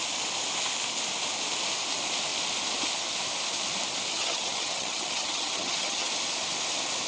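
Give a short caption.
Steady rushing and splashing of a small mountain waterfall, its thin streams falling down a rock face and running over boulders below. The sound is an even, hissy wash with no change in strength.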